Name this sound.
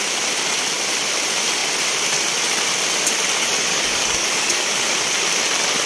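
rain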